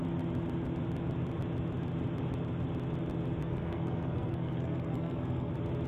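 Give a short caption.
Piper Super Cub's piston engine and propeller droning steadily in flight.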